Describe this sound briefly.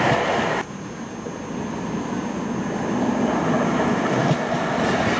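Tram-trains of the T4 line running on the track.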